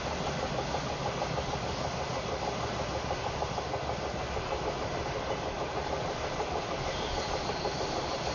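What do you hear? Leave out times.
Moving train running steadily: a constant low rumble with the rush and rattle of wheels on rails.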